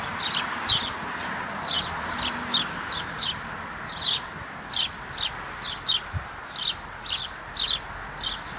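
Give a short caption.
House sparrows chirping.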